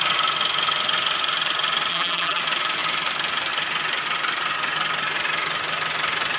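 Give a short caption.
Massey Ferguson 385 tractor's four-cylinder diesel engine idling steadily, heard close up beside the engine block.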